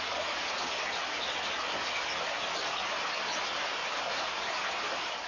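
Creek water running steadily, a continuous rushing hiss that fades out near the end.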